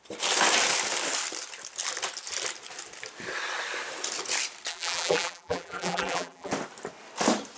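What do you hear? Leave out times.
A cardboard box being unpacked by hand: a utility knife slitting the tape, the flaps pulled back, and plastic-wrapped items rustled and lifted out, as a run of irregular scraping, tearing and rustling with sharp knocks among it.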